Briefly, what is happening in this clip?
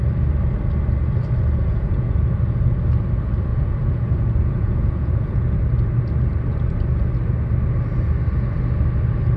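Steady low engine rumble with a constant hum, unchanging throughout.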